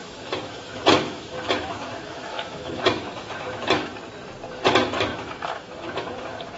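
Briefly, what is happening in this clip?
A spatula knocking and scraping against the side of a glass pot while stirring sesame seeds in hot oil.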